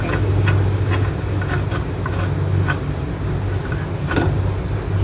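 A steady low hum with light clicks and ticks scattered through it, and one sharper click about four and a half seconds in.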